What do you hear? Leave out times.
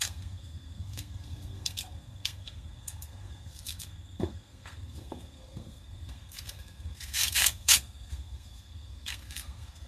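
Fresh baby corn husks being peeled and torn off by hand: scattered crisp rips and crackles.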